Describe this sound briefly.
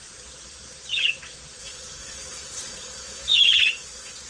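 Budgerigars chirping in short, scattered calls, sometimes several in quick succession, over a faint steady hum.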